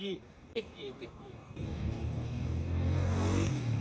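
A motor vehicle's engine passing close by on the street, starting about two seconds in, rising slightly in pitch and growing louder to a peak near the end.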